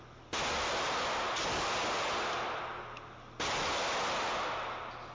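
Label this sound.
gunshot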